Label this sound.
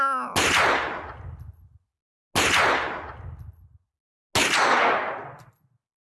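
sound effect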